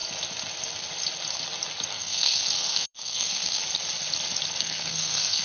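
Marinated baby corn pieces deep-frying in hot oil in a kadai: a steady sizzling hiss with fine crackle, broken by a momentary silence about three seconds in. The oil is still bubbling hard around them, so the pieces are not yet fully fried.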